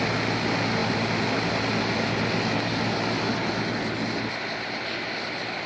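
Trane 2-ton air conditioning condenser unit running: the top discharge fan blows a steady rush of air over a low steady hum, moving good airflow through the condenser coil. The sound drops slightly about four and a half seconds in.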